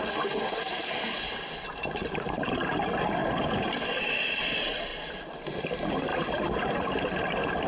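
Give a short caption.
Scuba regulator breathing heard underwater.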